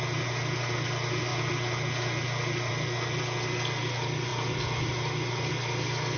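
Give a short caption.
Top-loading washing machine running.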